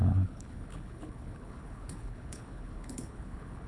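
Computer mouse clicking a few times, faint and spaced out, in a quiet room. A short low hum sounds in the first half-second.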